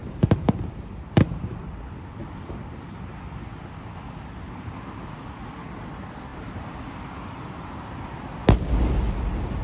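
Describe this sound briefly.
Finale barrage of aerial firework shells bursting.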